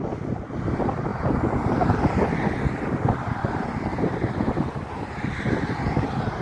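Wind buffeting the microphone in gusts, over the steady distant rumble of a jet airliner's engines on the runway and road traffic passing close by.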